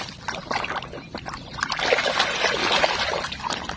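Muddy water splashing and sloshing as a toy dump truck is swished through it to wash off the mud, with a louder stretch about two seconds in.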